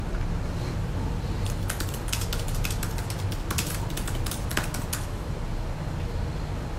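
Typing: a quick, irregular run of light key clicks between about two and five seconds in, over a steady low background hum.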